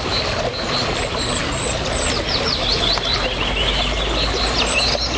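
Steady rush of flowing river water, with small birds singing quick high chirps and trills over it, busiest in the second half.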